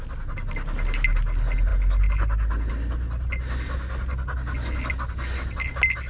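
A dog panting close by, with scattered small clicks and rustling from dry brush.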